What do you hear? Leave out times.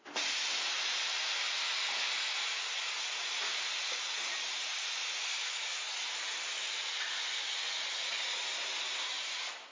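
Vacuum lifter gripping and raising a gas cylinder.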